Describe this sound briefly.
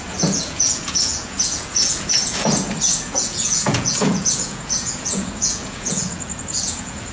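A few knocks and thumps as someone climbs into an auto rickshaw's driver seat.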